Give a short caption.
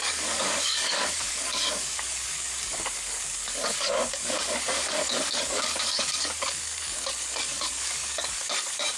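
Noodles sizzling in a hot wok while a metal wok spatula scrapes and clanks against the pan in quick, irregular strokes, stir-frying them with soy sauce.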